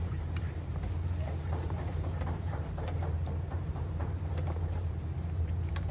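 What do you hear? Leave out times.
A wooden spatula stirring cheesy macaroni in a metal pan.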